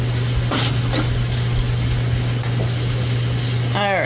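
A few faint clicks and taps from a salt-and-pepper shaker being shaken over a bowl of raw meatloaf mix, over a steady low hum.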